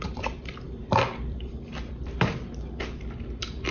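Close-up chewing of a mouthful of cereal, with small crisp crackles throughout. Two sharper clicks, about a second in and again past two seconds, come from a metal spoon touching the ceramic bowl.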